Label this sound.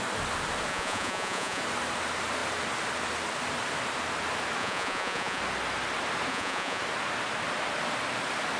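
waterfall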